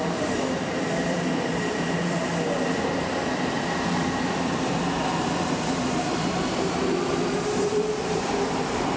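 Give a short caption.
Odakyu 8000 series electric commuter train pulling out and accelerating past the platform. The motor whine rises in pitch over the rumble of the train, and the wheels clack over the rail joints.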